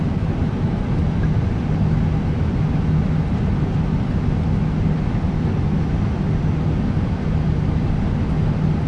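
Steady low hum inside a vehicle cabin, with a constant low drone and no rise or fall in loudness.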